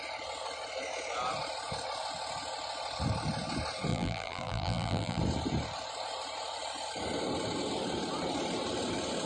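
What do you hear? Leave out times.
Fire engine's diesel engine idling, a steady mechanical drone.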